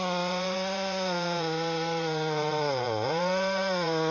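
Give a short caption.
Stihl chainsaw cutting through beech logs at full throttle, its engine note sagging and recovering under load in the cuts.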